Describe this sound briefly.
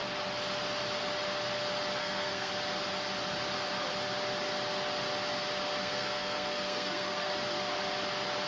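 Copper-smelting shaft furnace running under its air blast: a loud, steady rushing noise with a steady machine whine over it, while molten slag is tapped from its spout in a spray of sparks.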